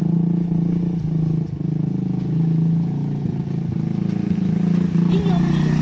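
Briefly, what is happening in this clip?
Engine of a homemade open-frame buggy running steadily as it drives up and past.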